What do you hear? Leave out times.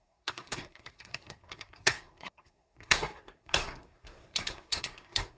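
Hard plastic parts of a toy fire truck clicking and knocking as they are handled and fitted together: the water-cannon piece is set into the bed and the ladder arm is moved. The sound is an irregular run of sharp clicks with brief pauses.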